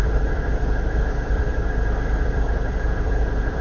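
Steady low rumble with a faint hiss, unchanging throughout.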